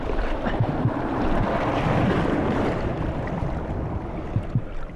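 Surf washing and splashing over jetty rocks, swelling to its loudest about two seconds in, with wind on the microphone and a few soft knocks.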